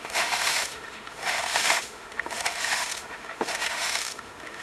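Shredded raw white cabbage being squeezed and massaged by hand in a wooden bowl, a rustling crunch with each squeeze, several squeezes roughly one a second. The crushing breaks down the cabbage and makes it much softer.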